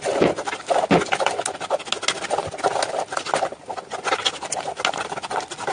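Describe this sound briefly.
Spoon stirring masala paste in a cooking pan, mixing in the ground coconut and poppy-seed paste with a little water.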